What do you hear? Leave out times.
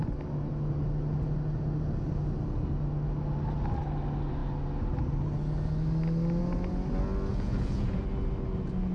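Race car engine heard from inside the cabin, held at high revs on light throttle.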